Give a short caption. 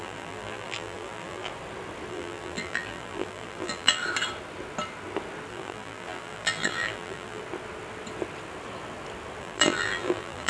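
Metal spoon and fork clinking and scraping against a ceramic plate while eating, in irregular clusters of sharp little clinks with a brief ring.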